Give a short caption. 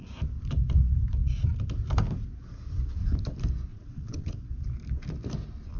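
A plastic float valve being screwed by hand into a bulkhead fitting on a polyethylene stock tank, giving many short clicks and knocks from the plastic parts and handling, over a steady low rumble.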